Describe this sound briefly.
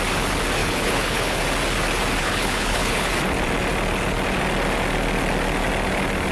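Steady helicopter engine and rotor noise: an even rushing sound over a constant low hum.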